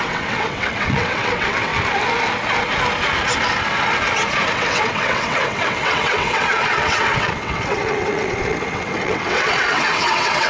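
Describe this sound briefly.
Tamiya CC01 radio-controlled crawler's electric motor and gearbox whining, the pitch wavering with the throttle.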